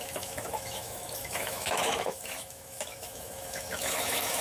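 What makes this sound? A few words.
toy kitchen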